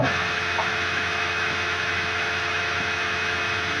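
Steady electrical mains hum with a few faint steady tones, after a brief spoken syllable at the start.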